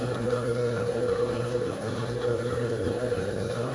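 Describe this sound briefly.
Consul Super Cargo CWL10A top-loading washing machine on its final spin cycle: motor and basket spinning at a steady speed, a constant whir with a steady mid-pitched hum.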